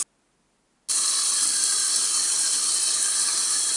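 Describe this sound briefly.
Minced beef and mixed vegetables sizzling steadily in a frying pan while a wooden spoon stirs them.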